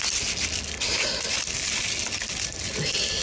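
Bubble wrap crinkling and rustling as it is handled and unwrapped from a bottle, with scattered sharp crackles.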